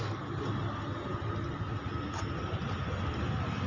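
A motor vehicle passing on the road, a steady rushing noise, with one sharp click a little past halfway.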